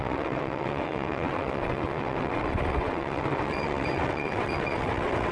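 Steady rushing background noise. About three and a half seconds in comes a quick run of five short, high beeps, roughly three a second.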